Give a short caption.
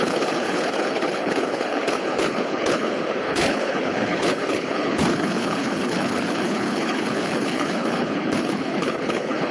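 Fireworks display.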